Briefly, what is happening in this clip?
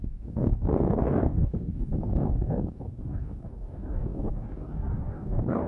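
Wind buffeting the microphone in uneven gusts.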